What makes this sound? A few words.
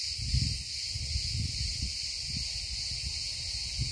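cicadas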